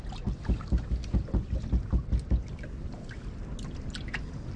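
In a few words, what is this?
boat hull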